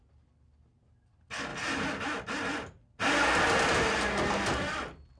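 Two long stretches of loud, harsh scraping noise from the knife lock test rigs as their steel wires load the folding knives, followed by a few sharp clicks near the end.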